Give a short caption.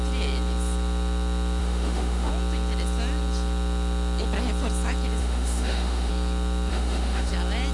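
Loud, steady electrical mains hum running through the audio, a low buzzing drone with a ladder of overtones, over faint background chatter.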